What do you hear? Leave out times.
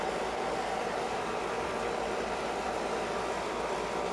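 A steady mechanical drone with a faint constant hum, unchanging throughout.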